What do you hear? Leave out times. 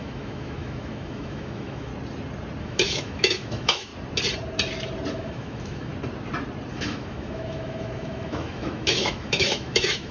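Metal ladle scraping and knocking against a steel wok in clusters of quick strokes, as food is scooped out of it, over a steady low background noise.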